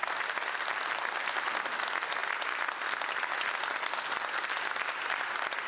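Audience applauding at the end of a talk: many hands clapping steadily.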